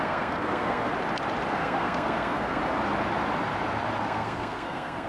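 Steady street noise of traffic on a wet road below, a continuous hiss and rumble that fades near the end.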